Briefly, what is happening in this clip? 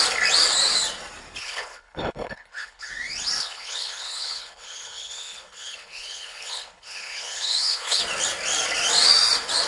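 Brushless electric motor of a 1/14-scale RC short course truck (a 5900kv motor on a 2s LiPo) whining, its pitch rising and falling again and again with the throttle, with gear and tyre noise underneath.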